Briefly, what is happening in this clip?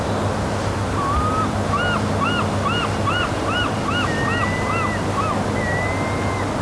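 A bird calling.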